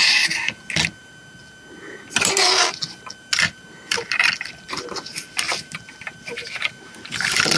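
Loose Lego plastic pieces handled and set down on a table: scattered sharp clicks and short rattling clatters. The longer clatters come near the start, about two and a half seconds in, and near the end.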